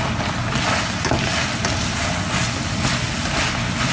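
Ground beef and peas sizzling in bacon grease in a hot metal skillet while a spoon stirs and scrapes through them. There is one sharp knock of the spoon against the pan about a second in.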